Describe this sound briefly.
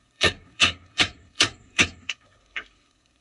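Ball peen hammer striking a stainless steel drift to drive the old wooden handle stub out of a splitting maul head.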